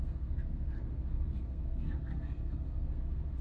Neiwan Line, 新竹縣竹東鎮 - Old train inside
Old train inside, Neiwan Line